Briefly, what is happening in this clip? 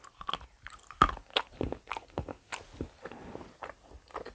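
Lindt white chocolate bunny being bitten and chewed close to the microphone.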